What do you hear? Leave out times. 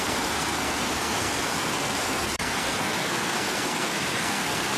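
Swollen, muddy floodwater rushing fast through a river channel in a steady, loud wash of noise, after heavy rain has raised the river.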